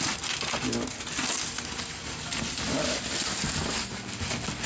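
Plastic packaging wrap crinkling and rustling as it is handled and bunched up, in irregular crackles, the loudest about one and a half seconds in.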